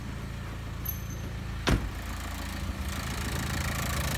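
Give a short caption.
VW Passat B5's 1.9 TDI (AVF) four-cylinder diesel engine idling steadily.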